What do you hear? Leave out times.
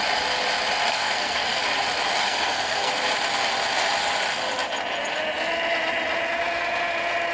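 Live-steam R/C model tank with twin steam engines driving its geared tracks.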